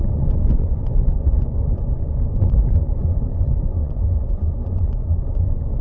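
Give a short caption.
Steady low rumble of wind buffeting and road noise on a bicycle-mounted camera's microphone while riding on a wet road, with faint scattered ticks.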